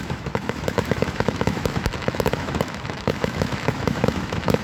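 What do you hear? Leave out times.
Fireworks finale barrage.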